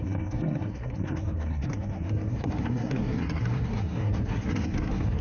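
Pickup truck driving on a dirt road, heard from inside the cab: a steady low rumble of engine and tyres with scattered small clicks and rattles, one sharper click about halfway through.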